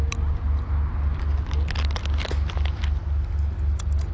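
A loud low rumble pulsing about four times a second, with scattered sharp cracks of airsoft gas pistols and shotguns firing and BBs hitting, bunched in a quick flurry about two seconds in.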